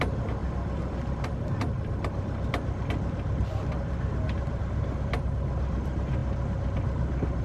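Steady low engine hum, typical of a sailboat's auxiliary motor running, with sharp irregular clicks and knocks over it.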